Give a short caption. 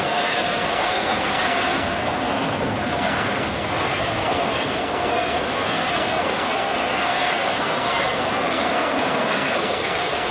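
Fast double-stack intermodal freight train passing close by: steady loud rumble and rhythmic clatter of wheels over rail joints, with a steady high-pitched wheel squeal.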